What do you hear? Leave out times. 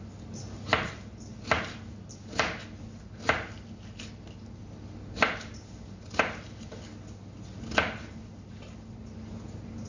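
Wavy-edged crinkle-cut knife slicing peeled potatoes on a plastic cutting board.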